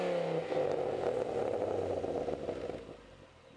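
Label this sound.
car exhaust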